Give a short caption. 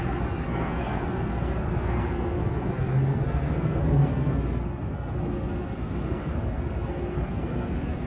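City street traffic: a steady wash of engines and tyres.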